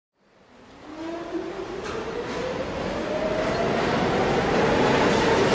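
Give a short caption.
Subway train running past close along a platform, growing steadily louder, with a whine that rises in pitch.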